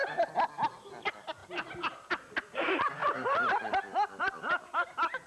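A woman and a man laughing hard together, in continuous runs of short, repeated 'ha' sounds.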